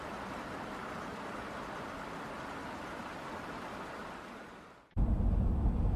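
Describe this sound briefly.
Road noise heard from inside a moving car.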